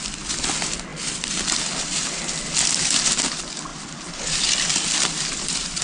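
Irregular rustling and crackling of brush and sticks being moved about, in a few uneven bursts with the odd sharp snap.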